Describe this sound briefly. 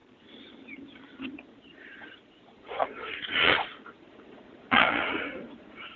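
Large dogs breathing hard and snuffling in a few short noisy bursts.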